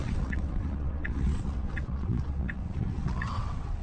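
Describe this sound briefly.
Low, steady road rumble heard inside a car.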